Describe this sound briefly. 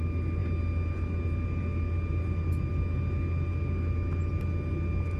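Cabin noise inside an Embraer 190 taxiing, its twin GE CF34 turbofans running at low power: a steady rumble with several held whining tones.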